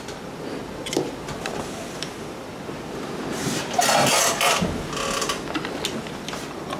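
Metal parts of an industrial sewing machine being handled by hand: a few light clicks, then a brief burst of scraping and rattling about three and a half seconds in.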